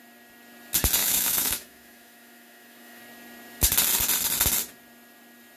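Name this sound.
welder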